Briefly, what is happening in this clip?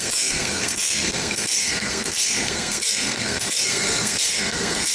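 Umiya automatic saw-sharpening machine grinding a sawmill band saw blade tooth by tooth.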